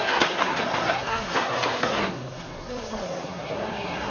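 Tracked excavator with a rock grapple working: engine running under load, with rough clattering and scraping of rock for the first two seconds, then a steadier rumble with a thin whine.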